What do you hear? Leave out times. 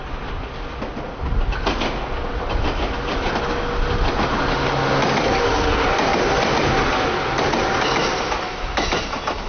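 A Fujikyu Railway electric train going past.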